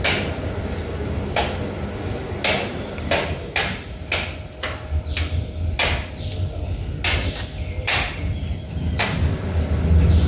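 Sharp metal clicks and clinks, about a dozen at uneven spacing roughly a second apart, as hand tools work on a motorcycle engine that is being stripped down.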